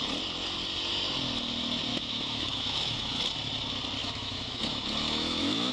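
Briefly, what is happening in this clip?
Dirt bike engine heard close up from the rider's seat, running continuously.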